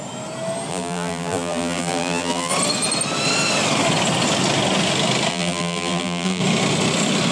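M1A1 Abrams tank's gas turbine engine whining as the tank drives past on its tracks. The sound grows louder from about one and a half seconds in, and the whine rises in pitch, then falls away.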